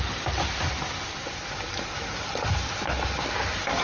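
Chopped onion and carrot sizzling in oil in a frying pan. In the second half come several sharp knocks as diced raw potato is pushed off a wooden cutting board into the pan with a wooden spatula.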